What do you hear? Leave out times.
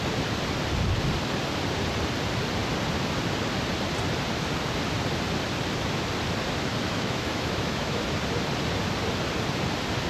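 Steady sizzling hiss of spiced masala and potatoes frying in oil in an aluminium kadai while they are stirred together.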